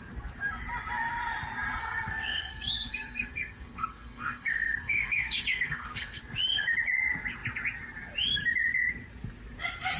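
Small birds singing, a run of short chirps and rising whistles between about three and nine seconds in, over a steady high trill of crickets.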